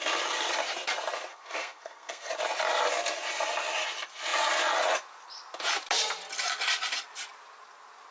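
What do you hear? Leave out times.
A plywood board rubbing and scraping against a plywood cabinet frame as it is pushed in and worked for fit, in two stretches.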